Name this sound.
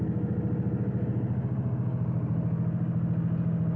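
diesel locomotive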